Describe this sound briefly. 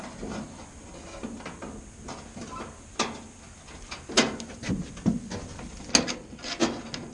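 Irregular clinks and knocks of hands working J-hook hardware against an aluminium diamond-plate truck tool box.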